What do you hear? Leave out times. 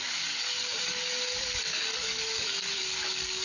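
Chopped onions and tomatoes sizzling steadily in hot oil in an iron kadhai.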